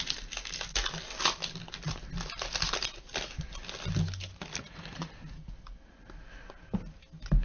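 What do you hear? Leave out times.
Foil wrapper of a jumbo pack of baseball cards being torn open and crinkled by hand.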